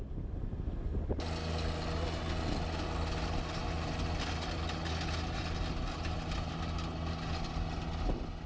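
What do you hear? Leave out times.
A low vehicle rumble with scattered crunching on gravel.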